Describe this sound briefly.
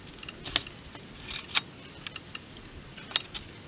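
Sporadic short clicks and crisp rustles over a quiet woodland background.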